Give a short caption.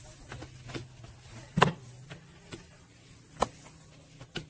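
A long, thin wooden rolling pin working dough into a thin flatbread sheet on a round floured board, with irregular sharp taps and knocks as the pin strikes the board.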